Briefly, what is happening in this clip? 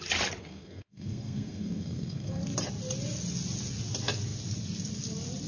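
Running water splashing over a basin of alugbati (Malabar spinach) leaves as they are washed by hand, with many small splashes and rustles.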